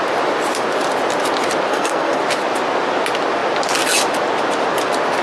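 Paper wrapper being peeled off a pat of butter: light crinkling and ticks of paper, loudest about three and a half seconds in, over a steady hiss.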